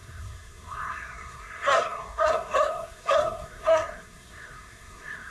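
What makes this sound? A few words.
animal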